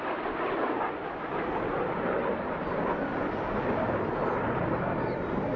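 Steady rushing jet noise from a formation of BAE Hawk T1 jet trainers flying past.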